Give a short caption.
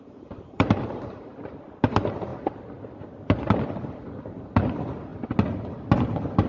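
Aerial firework shells bursting in quick succession, many sharp booms overlapping and trailing off into rumbling echoes.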